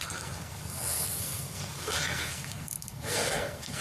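A person breathing and sniffing close to the microphone: several short, noisy breaths, with a few faint clicks just before the three-second mark.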